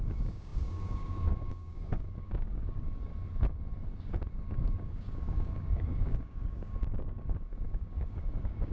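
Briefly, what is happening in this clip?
Heavy wind buffeting on the microphone aboard a fast-running boat, over the steady whine of its engine. The hull gives many short knocks and thumps as it runs over the chop.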